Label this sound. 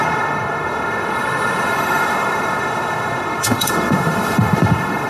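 car horn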